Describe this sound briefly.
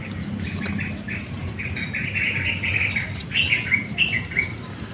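Wild birds chirping and calling in short repeated phrases.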